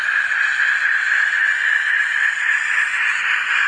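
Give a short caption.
N scale Athearn 4-6-6-4 Challenger model steam locomotive running on the track, its onboard sound decoder playing a steady steam-engine running sound through its small speaker.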